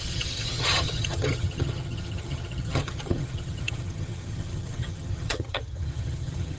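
A handful of separate small clicks and knocks from the controls of a GE 7-4545C clock radio being handled while its alarm is set. The sharpest click comes about five and a half seconds in, over a steady low hum.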